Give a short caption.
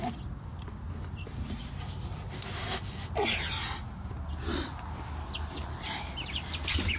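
Chickens clucking softly.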